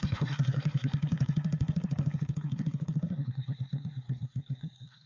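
A small engine running with a fast, even putter that fades away over a second or two as it moves off. Once it is gone, insects keep up a steady high trill.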